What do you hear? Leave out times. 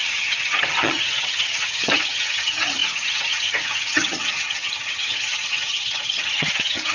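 Boiled potato pieces sizzling steadily in hot oil in a non-stick kadhai, with a steel spoon knocking and scraping against the pan now and then as they are stirred.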